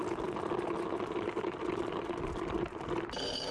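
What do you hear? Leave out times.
Many glass marbles rolling and clattering down marble-run tracks, a dense continuous rolling rumble.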